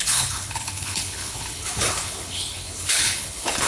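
Light clicks and taps of alligator-clip leads being clamped onto a speaker's terminals and small electrolytic capacitors being handled, scattered and faint, with two sharper clicks near the end.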